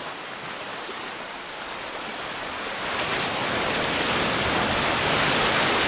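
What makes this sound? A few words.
rushing noise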